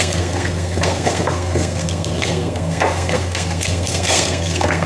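Pages of a glossy paperback booklet being turned by hand: soft, scattered paper rustles and flicks, over a low steady hum.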